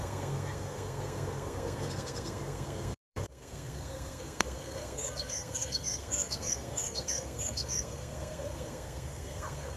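A small bird sings a quick run of short, high chirps for about three seconds, starting around halfway through, over a steady low background rumble. The sound cuts out completely for a moment about a third of the way in.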